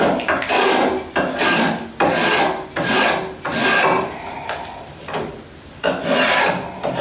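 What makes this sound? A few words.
wood shaving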